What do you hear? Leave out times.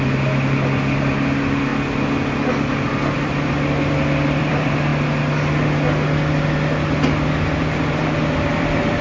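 JR 103 series electric train running, heard from on board: the steady whine of its MT55 traction motors rises slowly in pitch as the train gathers speed, over a constant rumble of wheels on rail.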